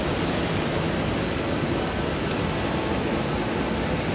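Steady low rush of wind buffeting the microphone over the hiss of rain on a wet city street.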